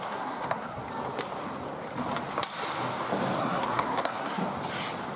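Ice hockey skates scraping on rink ice, with scattered sharp clicks of sticks striking the puck and the ice.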